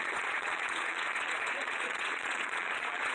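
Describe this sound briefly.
Audience applauding steadily.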